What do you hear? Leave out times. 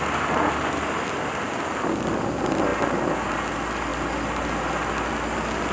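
Black Cat Tiger Fountain ground firework burning.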